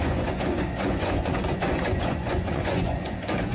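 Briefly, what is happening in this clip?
Mack LR garbage truck with a Curotto Can working the curb: the engine is revved up to drive the hydraulics while the can's arm lifts and tips green-waste carts.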